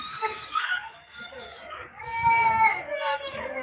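A baby crying: two long high-pitched wails of about a second each, one right at the start and another about two seconds in.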